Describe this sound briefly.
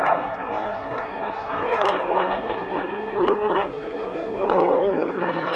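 F-16 Fighting Falcon jet engine roaring overhead, its pitch sweeping slowly as the jet passes.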